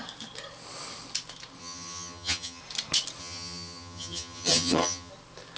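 Hand crimping tool pressing a double brass crimp onto shark-rig wire: a few light clicks, then two sharp metallic clicks close together near the end.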